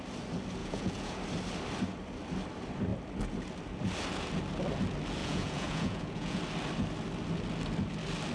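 Hurricane-force wind and heavy rain lashing a vehicle: a loud, steady rush with a deep rumble, swelling with gusts about halfway through and again near the end.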